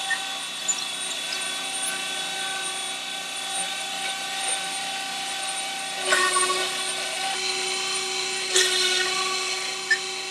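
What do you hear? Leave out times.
Desktop CNC router's spindle motor running with a steady whine of several held tones as its engraving bit mills traces into copper-clad circuit board.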